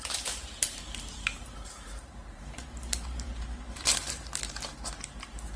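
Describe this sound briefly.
A plastic instant-noodle packet crinkling as it is handled, with a few sharp crackles.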